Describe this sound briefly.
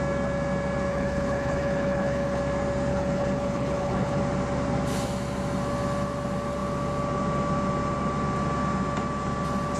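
Electric locomotive 9901 standing with its onboard equipment running: a loud, steady hum with a constant whine.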